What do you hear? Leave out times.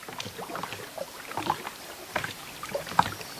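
Wooden canoe being paddled with a single-bladed paddle.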